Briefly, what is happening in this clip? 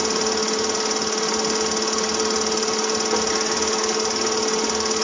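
Film projector running: a steady mechanical whirr with a constant hum over hiss.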